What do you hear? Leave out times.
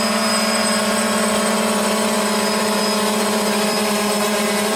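DJI Phantom quadcopter's motors and propellers humming steadily in flight, one unchanging pitch with its overtones.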